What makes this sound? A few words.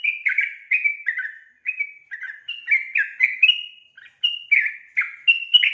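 bulbul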